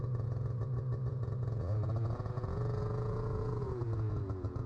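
Snowmobile engine running steadily, then revved hard about two seconds in. Its pitch rises and holds, sags, then dips and climbs again near the end, as the sled is worked while stuck in slush.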